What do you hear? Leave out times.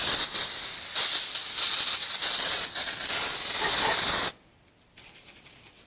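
Hand-pump pressure sprayer spraying degreaser onto an engine cylinder head in hissing bursts. There are two short squirts.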